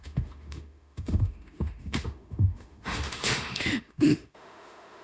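A kitten pouncing and scrabbling on a cushioned couch and blanket: irregular soft thumps and taps, with one louder knock about four seconds in, then they stop abruptly.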